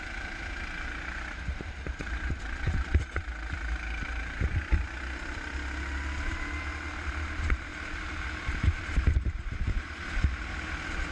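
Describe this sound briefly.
Go-kart engine driven hard around a lap, its pitch rising on the straights and dropping into the corners. A heavy low rumble of wind on the onboard microphone and repeated short knocks run under it.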